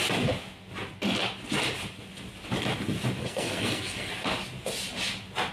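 Bed sheet fabric rustling and rubbing as it is pulled over a mattress and tucked in, with a loud swish of cloth at the start and a few short thumps.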